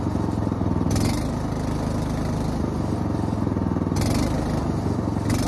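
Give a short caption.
Small gasoline engine of a utility vehicle catching and running steadily at idle, on one of its first runs after two years unused.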